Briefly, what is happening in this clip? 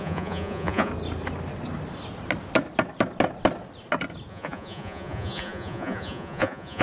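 Hammer driving 10-penny nails through a ridge vent into the top course of flat roof tile.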